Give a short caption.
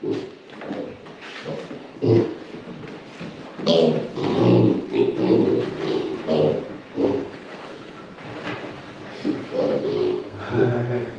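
Weaned piglets grunting in many short, broken calls as they are carried into a pen and let loose on a slatted floor, with a few sharp knocks.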